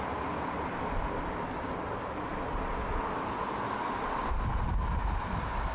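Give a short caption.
Steady hum of city street traffic.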